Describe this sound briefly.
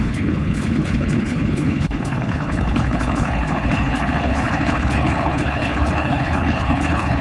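Single-cylinder diesel engine of a two-wheel walking tractor (power tiller) running steadily as it works a trailer through deep mud, with a fast, even beat.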